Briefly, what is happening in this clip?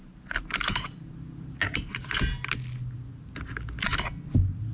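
A 2004 Honda Civic driver's seat belt latch plate clicks in and out of its buckle several times.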